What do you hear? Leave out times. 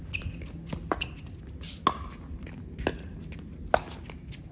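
Pickleball paddles striking a hard plastic ball back and forth in a rally.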